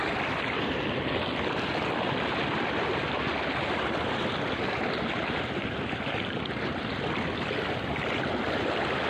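Small sea waves washing against the boulders of a rock breakwater, with wind on the microphone; the wash swells about two seconds in and again near the end.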